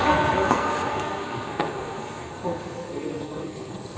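A badminton racket strikes the shuttlecock at the start, a sharp hit that echoes and dies away slowly in a large indoor sports hall. Faint voices follow near the end as play stops.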